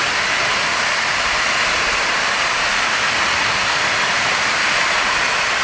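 A steady, even rushing hiss that does not change.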